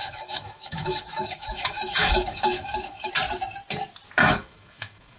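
Wire whisk stirring milk, sugar and pudding powder in a stainless steel saucepan as the pudding cooks, its wires ticking quickly and regularly against the pan. A few sharper knocks of metal on the pan come through, the loudest a little past one and a half seconds in.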